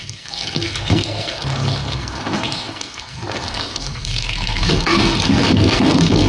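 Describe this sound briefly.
Tap water running into a steel pot in a stainless steel sink while shredded bamboo shoots are rinsed and tipped in from a plastic colander.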